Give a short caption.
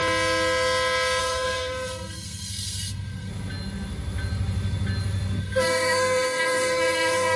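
BNSF diesel locomotive's air horn sounding a chord at a grade crossing.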